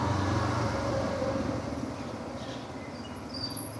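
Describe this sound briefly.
A road vehicle passing.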